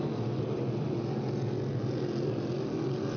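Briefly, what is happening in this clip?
Several 350-class inboard racing hydroplanes running at speed, their V8 engines a loud, steady drone with several engine notes overlapping.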